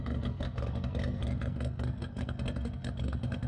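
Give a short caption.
1958 DKW 3=6's 900 cc three-cylinder two-stroke engine idling at about 1200 rpm when warm, heard at the twin tailpipes.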